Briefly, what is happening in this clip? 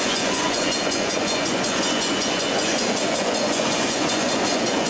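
Mixed freight cars of a Wisconsin Central train rolling steadily past: the continuous noise of steel wheels running on the rails.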